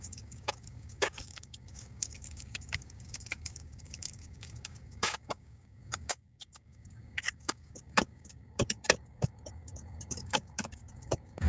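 Pot of instant ramen boiling on a gas stove: a steady low rumble with frequent sharp clicks and pops from the pot. A louder rushing burst comes near the end.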